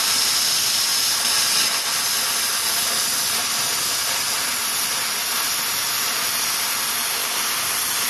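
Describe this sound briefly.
Plasma cutter torch hissing steadily as it cuts quarter-inch plate.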